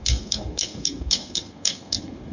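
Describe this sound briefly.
Toy cap gun's trigger clicked over and over, out of caps, with no bangs.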